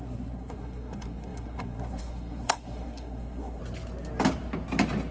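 Clicks and knocks of plastic and metal parts being handled inside an open vending machine, a few single ones and then a cluster near the end, over a steady low hum.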